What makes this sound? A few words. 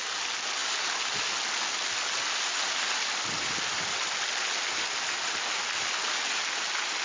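water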